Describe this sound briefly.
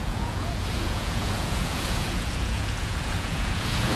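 Small waves breaking and washing onto the beach.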